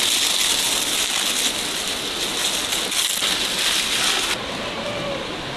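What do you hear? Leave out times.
Dry, crackling rustle of dried wild sorrel braids being handled.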